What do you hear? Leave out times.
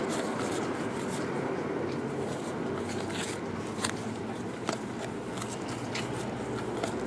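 Baseball cards being thumbed through one at a time by hand: an irregular run of light clicks and scrapes as card stock slides over card stock, over a steady low background hum.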